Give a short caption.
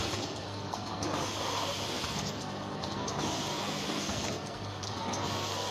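Automatic vial filling, stoppering and crimp-capping machine running.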